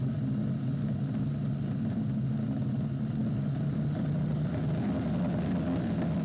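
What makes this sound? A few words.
jet engine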